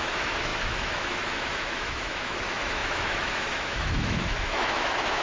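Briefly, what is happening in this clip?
Heavy monsoon rain pouring down steadily.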